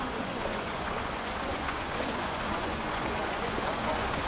Old Town. Placing the Christmas tree on Nov. 17, 2008. Later walking to east. - Old Town, Townhall square. Placing the Christmas tree on Nov. 17, 2008. Later walking to east.